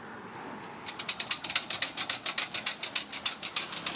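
A rapid run of sharp clicks, about eight a second for roughly three seconds starting about a second in: a monkey's hands and feet striking a hollow metal lamp pole as it climbs.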